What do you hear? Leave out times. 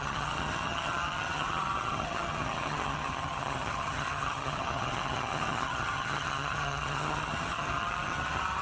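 Two-stroke racing kart engine at racing speed, its pitch climbing steadily along the straights and dropping sharply as the driver lifts for corners, several times over.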